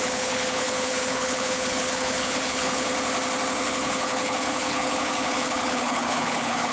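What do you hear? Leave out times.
A river ferry's engine running steadily, its note shifting in steps a few times.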